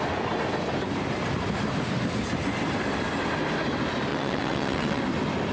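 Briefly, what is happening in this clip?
Freight cars rolling past close by: a steady, loud run of steel wheels on the rails, with no locomotive in the picture.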